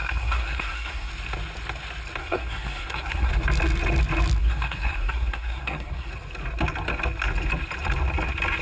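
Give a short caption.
Wind rumbling on the microphone and water splashing against the hull of a small sailboat under sail, with scattered knocks and clicks.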